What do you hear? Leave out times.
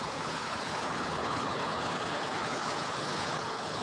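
Road noise of a moving car heard from inside.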